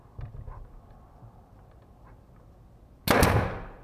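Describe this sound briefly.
Pneumatic brad nailer firing brads into wooden trim, with the air pressure at about 80 psi.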